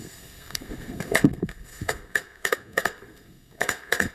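Paintball markers firing a string of about a dozen sharp pops, irregularly spaced and often in quick pairs, starting about half a second in.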